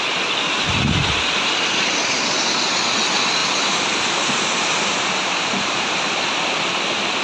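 Water cascading down a small waterfall over rocks and rushing through a shallow rocky channel: a steady, even rush.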